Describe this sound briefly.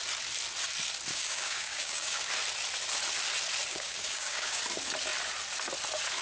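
Plastic-gloved hands mixing seasoned raw quail in a stainless steel bowl: the loose plastic gloves rustle and the wet meat squelches, with many small clicks as the birds knock against the bowl.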